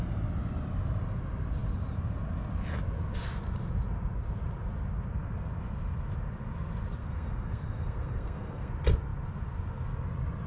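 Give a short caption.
Steady low outdoor rumble with no speech.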